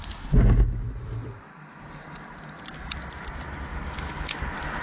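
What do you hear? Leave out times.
Metal climbing hardware clinking and jingling as the climber handles his ropes and harness gear.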